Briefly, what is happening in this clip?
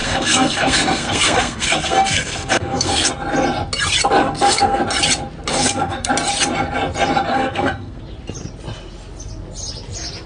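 Steel knife blade rubbed rapidly back and forth by hand on a sharpening stone.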